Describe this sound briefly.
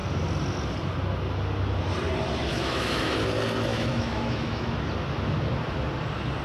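Street traffic noise: a steady low rumble with vehicles passing.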